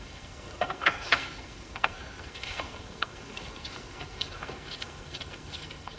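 Scattered light clicks and taps of hand work at a car battery as the positive cable terminal is fitted back on, with a few sharper knocks about a second in.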